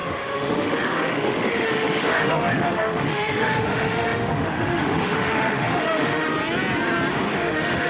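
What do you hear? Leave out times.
Several junior autocross buggies racing on a dirt track, their engines revving up and down in pitch as they accelerate and back off.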